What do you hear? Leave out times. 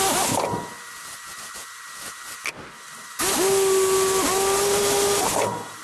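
Corded electric carving knife running as it cuts through foam.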